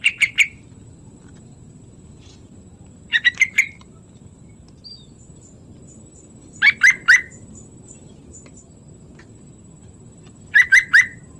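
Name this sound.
bulbul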